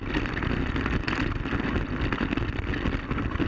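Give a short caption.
ATV (quad bike) engine running steadily while riding a gravel trail, with frequent knocks and rattles from the bumpy ride.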